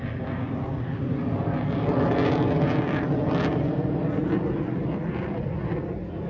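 Engine of a display aircraft flying overhead: a steady rumble that swells to its loudest about two to three seconds in, then eases a little.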